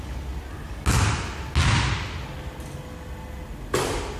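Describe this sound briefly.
Basketball thudding on a hardwood court, about ten separate impacts at uneven intervals, each trailing off in the hall's echo.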